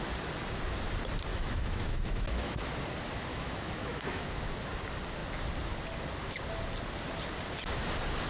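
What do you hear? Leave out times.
Steady rushing wind noise with low rumbles of wind on the microphone.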